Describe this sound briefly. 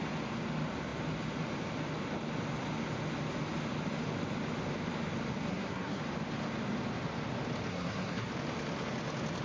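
Diesel engines of an asphalt paver and the tipper truck feeding it, running steadily.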